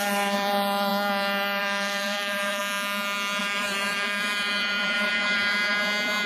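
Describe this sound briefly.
Radio-controlled Scarab model speedboat's motor running at speed, a steady buzz with many overtones whose pitch wavers slightly as the boat runs.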